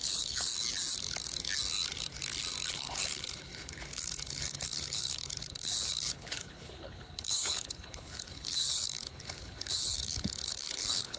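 Spinning reel being cranked, its gears whirring in repeated stretches, with two sharp clicks about six and seven seconds in.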